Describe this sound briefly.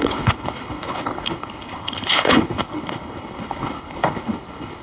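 Fingers tapping and scratching a small plastic tub of slime, making dense, rapid crackling clicks in long runs.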